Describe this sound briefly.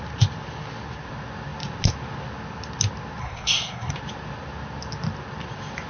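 Small plastic building bricks being handled and snapped together by hand.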